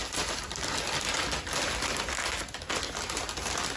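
Brown paper bag crinkling and rustling in irregular crackles as a hand is worked inside it to put on a paper-bag owl puppet.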